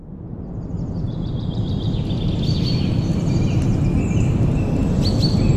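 Outdoor park ambience fading in: a steady low rumble of background noise with several birds chirping and singing over it.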